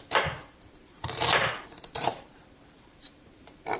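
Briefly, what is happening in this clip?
Kitchen food-preparation noises.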